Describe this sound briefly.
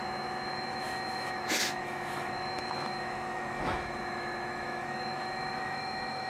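The starter of an Il-14's left Shvetsov ASh-82T radial engine whines steadily as it runs.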